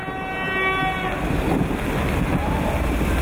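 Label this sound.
steam whistle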